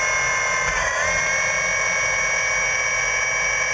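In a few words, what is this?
drone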